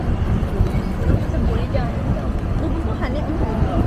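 Low rumble of a moving vehicle's engine and tyres on the road, heard from inside the vehicle, with faint voices in the background.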